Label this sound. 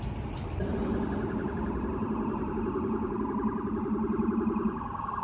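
siren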